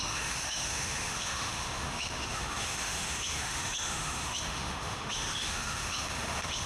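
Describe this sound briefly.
Birds chirping.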